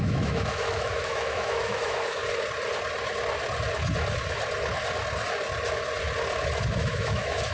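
HMT 5911 tractor's diesel engine running steadily while driving, pulling a heavily loaded trolley, with low gusts of wind buffeting the microphone at the start, about three and a half seconds in and around six and a half seconds in.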